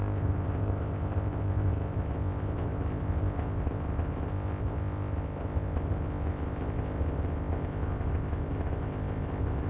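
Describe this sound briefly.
Jabiru light aircraft's piston engine and propeller running loud and steady, heard from inside the cockpit during the takeoff run and initial climb.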